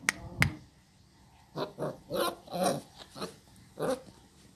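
American Staffordshire Terrier puppies making short growls and yaps while play-fighting, about six quick calls from about one and a half seconds in. Two sharp clicks come just before, under half a second in.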